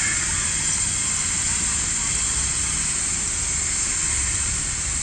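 Steady outdoor background noise: a low rumble with a constant high hiss over it, and no distinct event.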